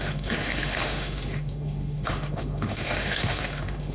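Wire whisk stirring thick chocolate cake batter with sour cherries in a bowl: soft wet squelching and scraping, with a few sharp ticks of the whisk against the bowl, the loudest about halfway through.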